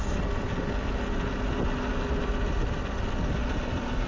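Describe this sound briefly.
Electric dirt bike motor whining, its pitch rising and falling with speed, under heavy wind rumble on the microphone.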